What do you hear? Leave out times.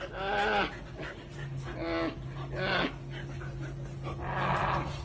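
An animal giving repeated short, bleating whines.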